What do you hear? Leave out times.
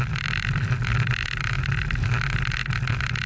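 Steady wind rush and buffeting on an action camera's microphone while it rides with a bunch of road racing cyclists: a constant low rumble with a fluttering hiss above it.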